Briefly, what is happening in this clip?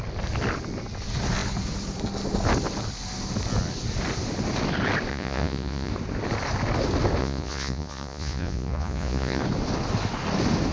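Wind buffeting an action camera's microphone during a downhill ski run, a continuous rushing noise with skis sliding through soft snow.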